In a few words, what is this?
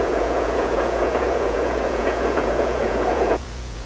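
noise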